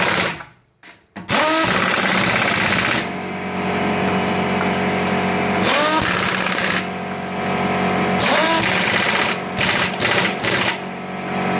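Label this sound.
impact wrench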